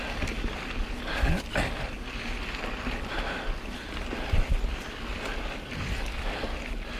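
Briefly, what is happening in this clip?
Wind rushing over the microphone and mountain bike tyres rolling fast over a dirt singletrack, with the bike knocking and rattling over bumps.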